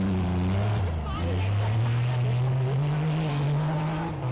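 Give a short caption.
Racing buggy's engine revving hard and dropping back through gear changes as it slides past close by on a dirt track.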